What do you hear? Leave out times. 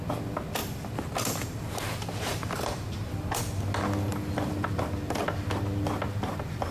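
Hex key working the seat-mounting bolts of a Yamaha R6, and the seat being handled: a run of small metallic clicks and taps.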